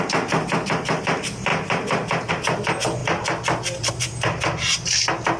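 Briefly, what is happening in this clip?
Chef's knife rapidly shredding cabbage on a plastic cutting board.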